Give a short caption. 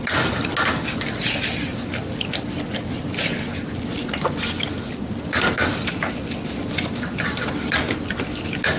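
Dog working at a stainless steel bowl with its muzzle: irregular metallic clinks and scrapes of the bowl.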